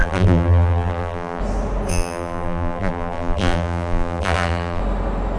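Sliding glass lid of a shop ice-cream freezer pushed open: a short rising squeak, then a loud knock as it hits its stop a little under half a second in. A few light clicks and knocks follow as an ice-cream cup is picked out, over a steady low hum.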